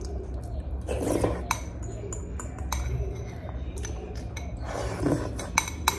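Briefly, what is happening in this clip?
Metal spoon clinking and scraping against a glass bowl while soup is eaten and slurped from it.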